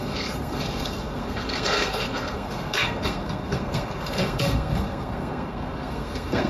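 A few short, soft taps and knocks, four or five spread over a few seconds, from cats stepping and shifting on a tabletop, over a low room hum.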